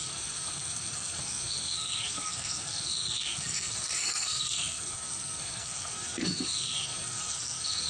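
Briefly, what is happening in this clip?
Insects shrilling steadily at a high pitch.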